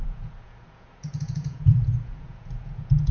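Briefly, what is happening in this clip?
Computer keyboard typing: a few dull keystroke knocks.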